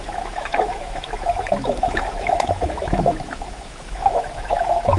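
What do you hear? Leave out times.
Muffled water movement heard through an underwater camera housing: a steady sloshing wash with irregular knocks and bumps.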